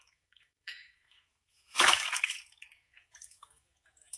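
Wet squelches and drips from a wet cast net being handled on mud, with one louder wet splash about two seconds in and small clicks after it.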